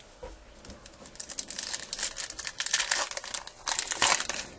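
Plastic-foil wrapper of a baseball card pack crinkling and crackling as it is torn open, starting about one and a half seconds in and dying away near the end.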